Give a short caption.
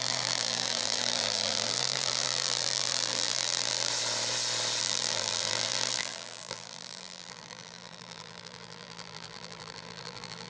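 International Harvester 1066 Turbo tractor's turbocharged six-cylinder diesel pulling a weight sled at full throttle.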